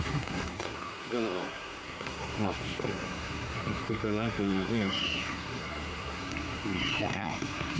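A knife cutting through a small bluegill on a tabletop, with a few sharp taps, under several short voice-like calls.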